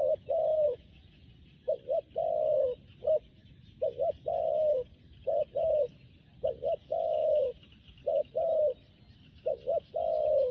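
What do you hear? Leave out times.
Spotted dove cooing: groups of two to four short, low coos repeated one after another with brief pauses between groups.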